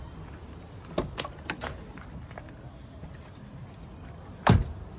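A Bentley Arnage's driver's door: a few sharp latch clicks about a second in as it is opened, then one heavy thud as it is shut near the end.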